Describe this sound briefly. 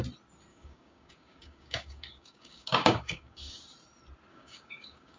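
Tarot cards handled in the hands.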